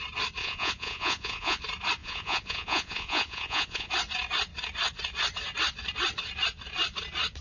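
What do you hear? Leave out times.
Folding bow saw cutting through a fallen log with rapid back-and-forth strokes.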